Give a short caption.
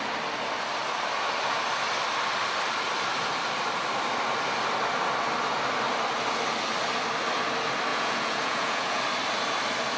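Jet airliner engines running steadily, a loud even rushing noise with a faint steady hum under it.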